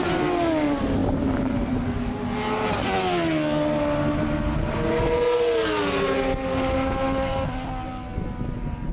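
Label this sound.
motorcycle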